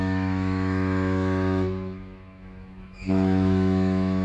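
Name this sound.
ship horn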